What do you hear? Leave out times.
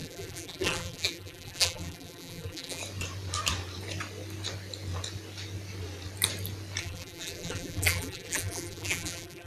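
Close-miked eating sounds: a person biting and chewing fried pakodas and sweet rice eaten by hand, with many small wet mouth clicks scattered irregularly. A steady low hum runs underneath.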